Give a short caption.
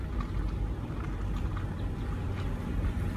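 Low, steady rumble of a moving car's engine and tyres, heard from inside the cabin, with faint scattered ticks.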